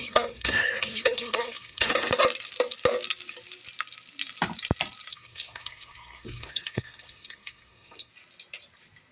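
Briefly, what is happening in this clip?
Garlic and onion sizzling in hot oil in a metal pot.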